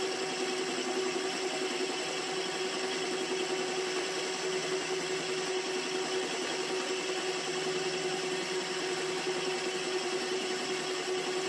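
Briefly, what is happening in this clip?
Electric motor of a line-boring rig running at one steady speed with a constant whine, turning a boring bar that cuts the welded-up cast iron bearing bore of a windmill head.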